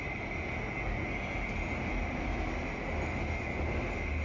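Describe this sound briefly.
Barcelona metro train running, heard from inside the car.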